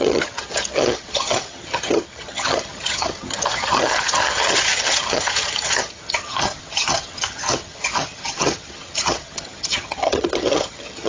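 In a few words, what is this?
ice chewing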